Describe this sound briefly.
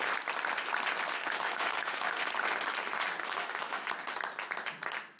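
Audience applauding.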